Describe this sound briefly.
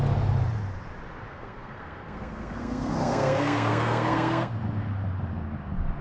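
V8 exhaust of a 2006 GMC Sierra 1500 running through a Flowmaster Super 10 muffler as the truck accelerates past. The engine note climbs in pitch as it revs up, eases off, and climbs again.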